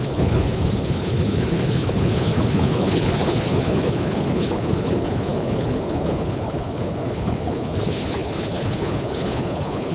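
Heavy North Sea surf breaking and washing up the shore, a continuous rushing that swells into a louder hiss several times as waves break. Wind rumbles on the microphone underneath.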